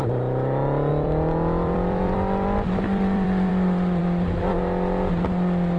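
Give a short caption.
Suzuki Hayabusa's inline-four engine through a Racefit aftermarket exhaust, under way on the open road.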